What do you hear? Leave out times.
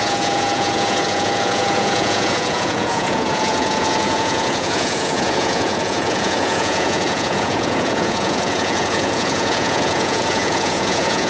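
EMD GP9 diesel-electric locomotive's 16-cylinder 567 engine running under load as it moves its freight train along the track.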